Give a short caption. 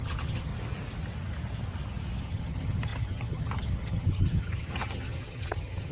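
Steady, high-pitched insect chorus from the woodland undergrowth.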